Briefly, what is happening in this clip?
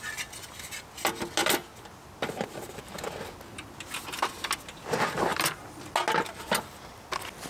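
Scattered clicks and clatter from handling and setting up a portable butane cartridge gas stove.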